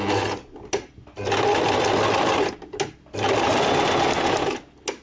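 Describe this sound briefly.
Domestic electric sewing machine zigzag-stitching around paper envelopes.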